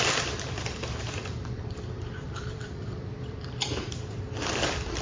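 Ruffles potato-chip bag crinkling as a hand reaches into it, in two short rustles, one near the start and one near the end, with faint clicks between, over a faint steady hum.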